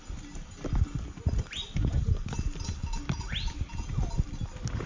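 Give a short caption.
A migrating herd of sheep, goats and pack animals moving over a rocky trail: hooves knocking irregularly on stones, with a few short rising calls.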